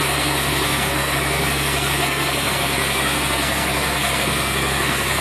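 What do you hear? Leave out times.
Band sawmill machinery running steadily, a constant motor drone with a steady hum.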